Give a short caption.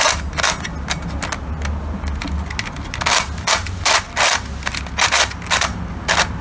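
A 3D-printed black PLA Tetrahexaminx twisty puzzle being turned by hand on its threefold axes.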